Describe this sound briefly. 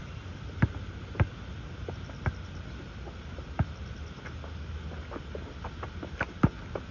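Basketball bouncing on an asphalt court as it is dribbled.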